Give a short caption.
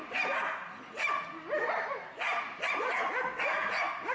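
Several dogs barking rapidly and repeatedly at a gaur, their barks overlapping.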